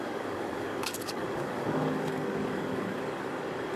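Metal tongs clink sharply against a cast iron skillet about a second in, over the steady hiss of a wine marinade simmering in the pan and a low hum.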